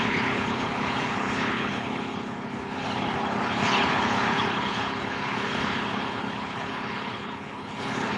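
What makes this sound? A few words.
diesel engine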